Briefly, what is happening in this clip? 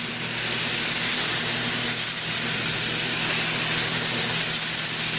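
Coffee roaster running: a steady motor and fan hum under the rustling hiss of freshly roasted beans being stirred in the cooling tray.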